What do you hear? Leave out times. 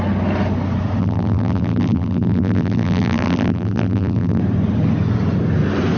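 Several IMCA Hobby Stock dirt-track race cars' engines running together, a steady loud drone with slight rises and falls in pitch.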